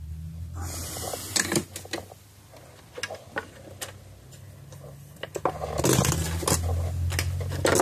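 Hand tools handled on a wooden workbench: wire strippers clicking as they work a wire, and tools clacked down, with a short hiss about half a second in and a couple of louder knocks past the middle, over a faint steady hum.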